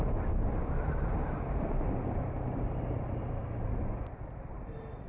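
Yamaha sport motorcycle under way at around 45 km/h: a low wind rumble on the rider's microphone with the engine running beneath it. It drops in level about three and a half seconds in as the bike eases off.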